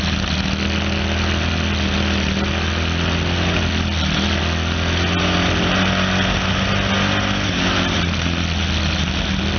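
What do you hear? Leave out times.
Stock car's engine running hard at racing speed, heard from the car's own on-board camera, with a steady rush of wind and road noise. The engine note sags and climbs again a few times, as the driver lifts and gets back on the throttle.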